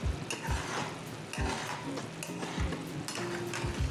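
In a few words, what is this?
stirring pan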